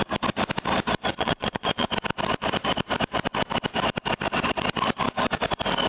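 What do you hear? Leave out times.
A 1.6-litre Volkswagen inline-four turbo-diesel running steadily and loudly on a test stand just after starting. The engine has badly worn cylinder walls and is burning oil.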